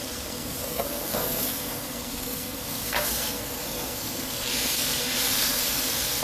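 Asparagus and onions sizzling on a hot flat-top griddle in butter, with metal spatulas scraping and tossing them across the steel plate. The sizzle gets louder about five seconds in as the vegetables are stirred.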